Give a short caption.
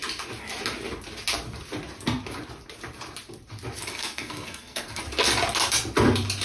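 Aluminium foil tape being pulled off the roll and pressed around a flexible foil duct on a bath-fan housing collar.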